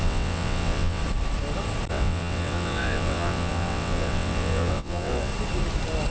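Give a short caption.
Running power-plant machinery in a thermoelectric plant's yard.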